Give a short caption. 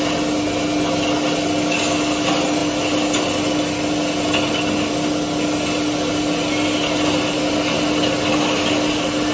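CNC double-head tube end boring and chamfering machine running with a steady hum.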